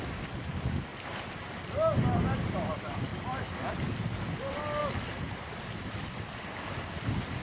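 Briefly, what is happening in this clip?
Wind buffeting the microphone over open sea water, a gusty low rumble.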